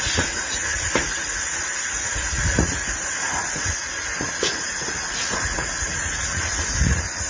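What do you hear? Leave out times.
Steady hiss of an air-fed blowtorch burner heating the cylinder head of a single-cylinder Fairbanks-Morse engine before starting, with scattered light metal clicks and knocks from work on the fuel line.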